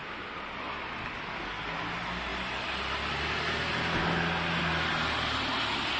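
Street traffic noise with a motor vehicle passing: a low engine hum swells from about two seconds in, is loudest a little past four seconds, and fades before the end.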